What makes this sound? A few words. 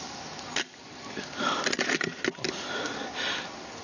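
clicks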